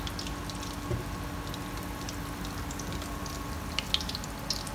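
Battered banana piece deep-frying in hot oil in a wok: a steady low sizzle under a constant faint hum, with a few sharp clicks about four seconds in.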